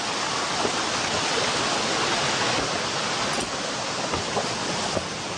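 Steady rush of stream water running and cascading over rocks, with a few faint knocks in the second half.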